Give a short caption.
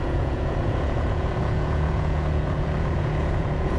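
Yamaha motorcycle engine running as it is ridden at low speed up a winding road.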